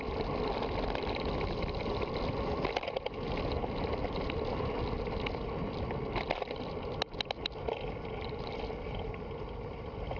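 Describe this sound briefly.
Mountain bike rolling fast down a dirt and stone forest trail.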